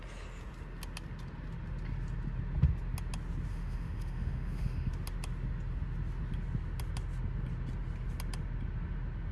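A 2018 Audi S5's turbocharged 3.0-litre V6 idling steadily, heard from inside the cabin. Scattered light clicks run over it, with a single thump about two and a half seconds in.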